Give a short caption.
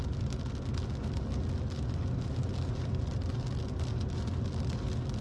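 Inside a car driving on a wet road in rain: low engine hum and tyre and rain hiss.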